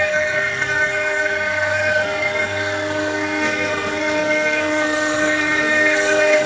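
6090 CNC engraving router running, its spindle and bit carving a wooden log turning on the rotary axis: a steady whine of several tones, with a low hum joining about two seconds in.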